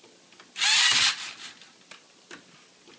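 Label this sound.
servo motor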